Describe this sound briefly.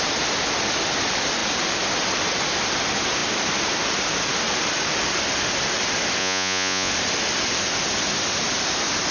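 Steady rush of a waterfall: an unbroken, even hiss of falling water.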